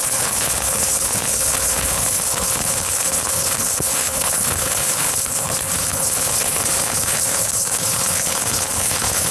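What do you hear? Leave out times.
Stick (shielded metal arc) welding with a 7018 electrode on a vertical-up fill pass: the arc's steady crackling sizzle, with a faint steady hum underneath.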